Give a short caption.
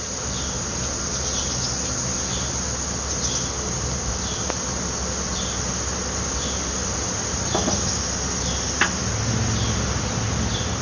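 Insects singing.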